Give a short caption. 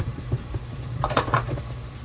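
A long metal spoon stirring and scraping sautéing vegetables and sausage in a skillet, with scattered clinks and scrapes against the pan.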